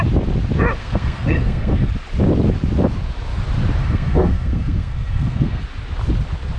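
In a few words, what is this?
wind noise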